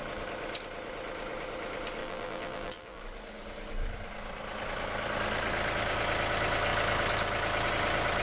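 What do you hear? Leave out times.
John Deere compact tractor's diesel engine running steadily at idle.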